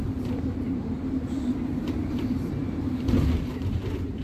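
City bus heard from inside the cabin while driving: a steady low engine and road drone, with a thump about three seconds in.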